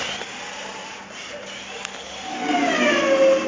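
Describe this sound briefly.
Electric motor and gears of a 1/24-scale Kyosho Mini-Z Buggy on foam tyres whining as it is driven.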